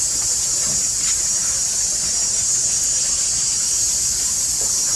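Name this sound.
insects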